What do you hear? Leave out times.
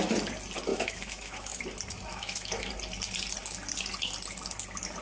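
Samosas deep-frying in hot oil: a steady sizzle full of fine crackling pops.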